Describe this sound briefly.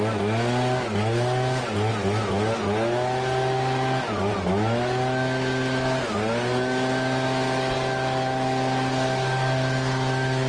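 ECHO PB-8010 backpack leaf blower's two-stroke engine running near full throttle with a rush of air.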